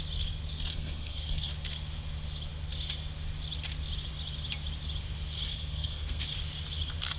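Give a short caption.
Insects chirring outdoors: a steady high buzz with a fast pulsing texture, over a low steady hum and a few scattered clicks.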